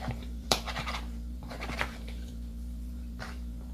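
A metal fork scraping and clicking against a plastic bowl as noodles are twirled and lifted: a few scattered short scrapes, the sharpest just under a second in, over a steady low hum.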